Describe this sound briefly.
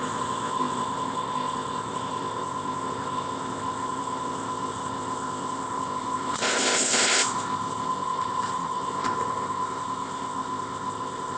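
Grizzly G4003G gunsmithing lathe running steadily, its spindle and gear train set up for threading at 28 threads per inch: a steady mechanical hum with a high whine.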